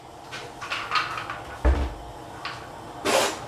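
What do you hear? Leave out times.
Cookware and utensils being handled in a kitchen: a string of knocks and short clattering rattles.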